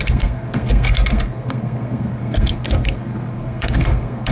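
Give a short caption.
Fingers typing on a backlit computer keyboard: quick, irregular runs of key clicks with short pauses between them.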